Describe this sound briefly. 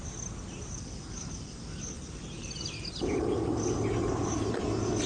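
Insects chirping steadily, a high pulsing chirp repeating evenly over a low outdoor background.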